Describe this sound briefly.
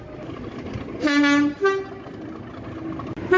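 Train horns sounding in a string of short blasts, about eight in all, from several trains.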